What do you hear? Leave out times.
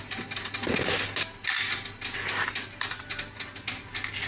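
Small irregular clicks and knocks of a paper takeaway coffee cup and its plastic lid being handled on a counter.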